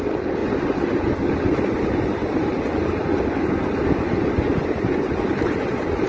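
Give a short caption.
Steady road and engine noise of a moving vehicle, an even low rumble with no change in pace.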